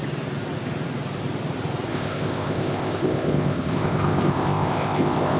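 A motor vehicle's engine running steadily, getting gradually louder.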